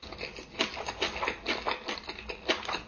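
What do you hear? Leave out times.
A person eating Chapagetti black bean instant noodles: continual wet smacking and chewing, broken by several longer slurps of the saucy noodles.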